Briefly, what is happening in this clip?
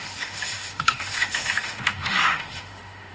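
Wire whisk beating thin kutsinta batter of flour, tapioca, sugar and water in a plastic bowl, with quick rattling clicks of the wires against the bowl.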